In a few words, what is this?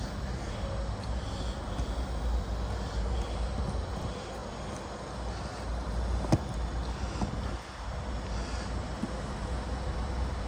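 ambient rumble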